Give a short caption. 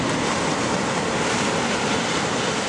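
Sea water rushing and washing in shallow surf.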